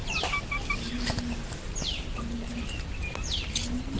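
A bird calling three times, each short call sliding down in pitch, about every second and a half. A single sharp click about three seconds in.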